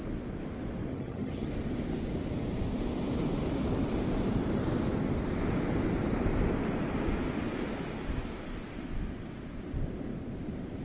Soundscapes > Nature
Ocean Waves Crashing on the Coast of Big Lagoon, Redwoods
Roaring ocean waves splashing on a gloomy grey afternoon on the Redwoods Coast of Northern California